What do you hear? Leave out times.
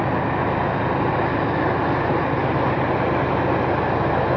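Distant TE33AC diesel freight locomotive (GE Evolution V12 engine) running as the train approaches, a steady low drone growing slightly louder.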